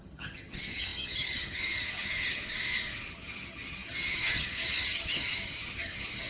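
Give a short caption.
Baby lime-thighed caiques chattering and calling in repeated high calls.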